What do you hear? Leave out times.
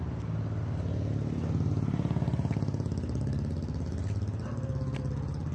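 An engine running steadily.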